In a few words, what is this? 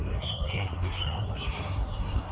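bird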